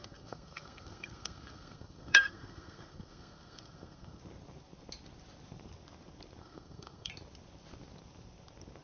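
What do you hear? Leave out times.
Stainless steel bottle and its metal cap clinking as the cap is worked open.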